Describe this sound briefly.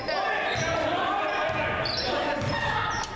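A basketball bouncing on a hardwood gym floor during play, under the voices of players and spectators echoing in a large hall.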